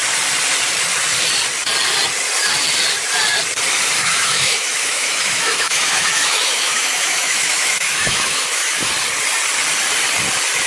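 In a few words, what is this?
angle grinder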